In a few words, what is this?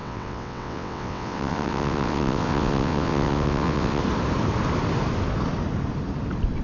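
ocean waves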